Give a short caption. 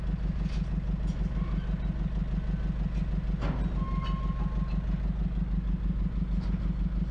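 Work truck's engine idling with a steady low, even throb. A few sharp knocks and clatters stand out over it.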